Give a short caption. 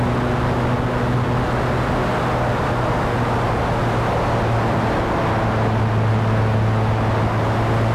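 The 60cc gasoline engine and propeller of a large radio-controlled Spitfire in flight, heard from a camera on its tailplane.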